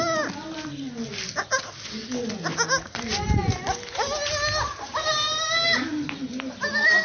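Baby goats bleating: a string of short, quavering calls, each under a second long, with a low thump about three and a half seconds in.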